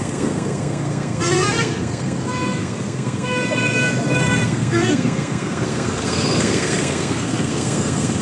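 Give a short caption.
Road traffic heard from a moving vehicle, with steady engine and road noise and vehicle horns honking.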